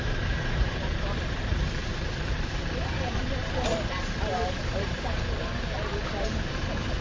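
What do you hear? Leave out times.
Indistinct voices talking over a steady low engine-like rumble.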